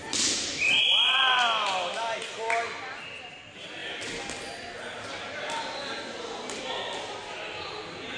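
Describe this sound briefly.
Echoing gym-hall chatter with dodgeballs thudding and bouncing on the wooden floor.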